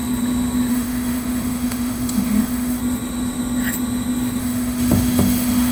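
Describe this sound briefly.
Scattered metallic clicks and clunks as steel parts and a tool holder are handled and fitted on a metal lathe's tool post, over a steady machine hum.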